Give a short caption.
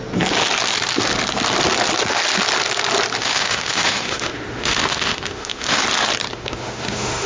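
Clear plastic packing bag crinkling in repeated bursts of handling as it is pulled out and opened.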